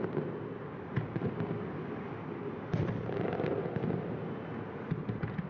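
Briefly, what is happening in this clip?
Aerial fireworks display: a continuous barrage of shell bursts, deep booms running together into a rumble with many sharp cracks on top.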